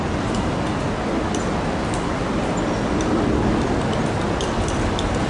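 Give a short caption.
Busy city street ambience: a steady hum of traffic and passers-by.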